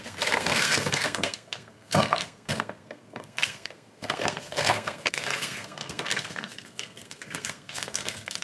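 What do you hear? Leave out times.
Knife chopping on a wooden cutting board.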